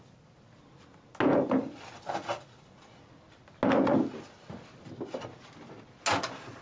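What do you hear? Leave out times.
Hand digging in hard, stony soil.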